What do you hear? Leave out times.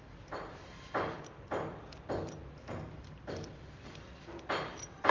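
Compressed air from a trigger blow gun hissing through a small brass model steam siren in bursts.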